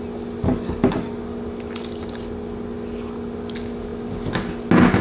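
Shredded cheese being sprinkled by hand onto a parchment-lined baking sheet: a couple of faint soft pats over a steady low room hum. A short, louder noise comes about four and a half seconds in.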